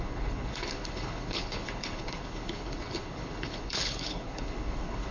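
Small clicks and rattles of hardware being handled as a CPU is taken out of a bare test motherboard's socket, with one sharp, much louder snap about three and a half seconds in.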